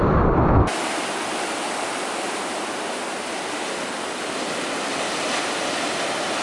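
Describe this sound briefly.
Water rushing and splashing past a board-mounted GoPro, dull and muffled through the camera housing.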